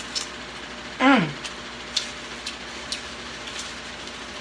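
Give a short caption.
Close-up eating sounds: scattered small clicks and smacks from chewing and from fingers working peeled shrimp and crab shell.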